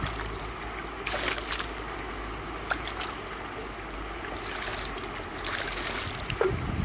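Water sloshing and splashing as an earthenware pan is dipped and rinsed in a river, in two brief bursts about one and a half seconds in and again about five and a half seconds in, over a low steady rumble of wind on the microphone.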